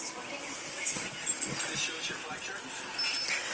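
A dog whimpering quietly, with a few slightly louder short sounds about one and a half seconds in.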